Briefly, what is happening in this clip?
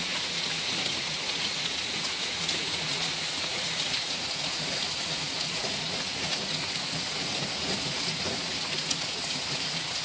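Heavy storm rain falling steadily, drops hitting paving, a wooden railing and leaves as a dense hiss with many small sharp drop hits.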